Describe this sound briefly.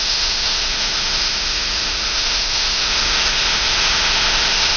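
Angle grinder fitted with a sanding disc, running steadily while a small mild-steel bracket held in vice grips is ground and rounded against it. It makes an even, continuous grinding noise with a faint high whine.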